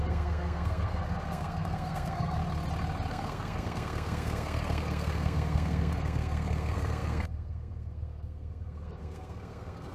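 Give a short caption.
A 2003 Dodge Ram 3500's 5.9-litre Cummins turbo diesel inline-six idling steadily, warmed up to normal operating temperature.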